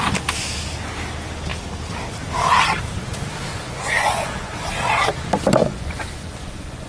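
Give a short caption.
Long thin wooden rolling pin working a sheet of dough on a round wooden board: repeated rubbing swishes and light wooden clicks.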